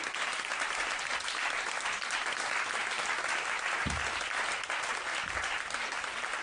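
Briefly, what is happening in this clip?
Audience applauding.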